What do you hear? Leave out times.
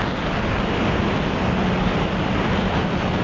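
Steady rush of wind and propeller noise from a multirotor FPV drone, picked up by its onboard camera's microphone, with a low hum that wavers slightly in pitch.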